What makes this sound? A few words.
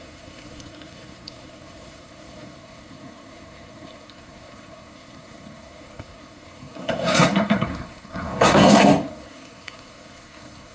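spoon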